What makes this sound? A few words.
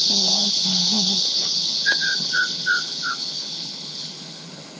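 insects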